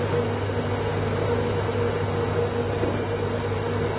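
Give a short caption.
A steady, loud, low mechanical hum made of a few constant tones, like a motor or compressor running.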